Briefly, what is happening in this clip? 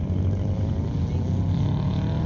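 Subaru Impreza GC8 rally car's engine idling up close with an even, pulsing note.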